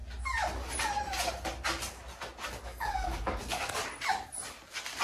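Seven-week-old American Bully puppy whimpering, several short high whines that slide down in pitch: an unhappy, distressed pup.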